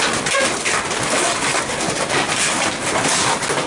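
Latex modelling balloons squeaking as they are twisted and rubbed by hand, in a run of short, irregular squeaks and rubs.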